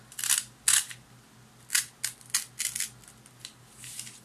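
Glossy black craft paper torn slowly by hand along a sharp crease: a series of short, crisp ripping and crinkling sounds, about seven or eight of them.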